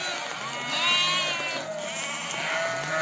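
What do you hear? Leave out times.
A flock of sheep bleating, many calls overlapping one another without a break.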